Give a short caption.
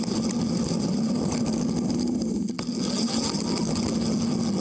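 Steady rolling noise from a bicycle riding along an asphalt street, picked up by a camera mounted low on the bike, with wind on the microphone and a steady hum.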